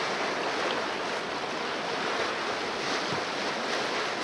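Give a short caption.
Sailboat moving under sail through open ocean: a steady rush and hiss of water streaming and splashing along the hull, with wind.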